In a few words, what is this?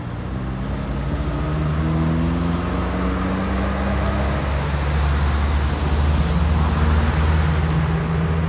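road traffic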